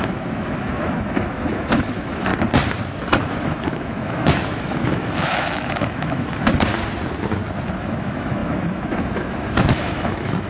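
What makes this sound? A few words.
fireworks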